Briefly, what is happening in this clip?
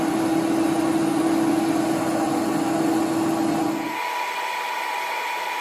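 A 3D-printed centrifugal compressor wheel driven by a 540-size electric motor at full power, running with a steady whine and rush of air. It is blowing into an air tank through a narrow outlet, where it chokes and builds no measurable pressure.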